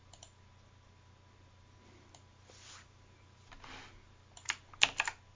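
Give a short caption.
Typing on a computer keyboard.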